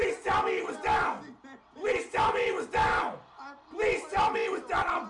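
A man yelling and screaming wordlessly in dismay, a string of about ten loud, drawn-out cries in quick succession.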